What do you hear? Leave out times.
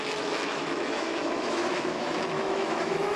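Stock car racing engines running hard around an oval, their pitch rising and falling as the cars go through the turns and down the straights. The engine noise swells a few times as cars pass closer.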